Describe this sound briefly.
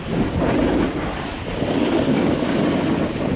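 Wind buffeting the microphone during a fast descent down a ski slope.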